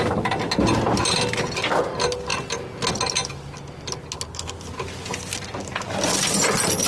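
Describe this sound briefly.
Steel tie-down chain being pulled through a clevis shackle.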